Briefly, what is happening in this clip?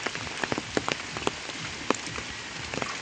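Steady rain falling on the surrounding leaves and wet ground, with many close drops tapping individually.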